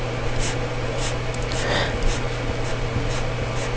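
Green dot marker tapping dots onto planner paper: a series of short taps, about two a second.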